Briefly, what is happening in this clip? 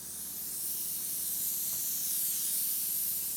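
High-pressure paint spray gun on a long wand, spraying paint onto corrugated metal roof sheeting with a steady high hiss that swells and fades as the wand sweeps.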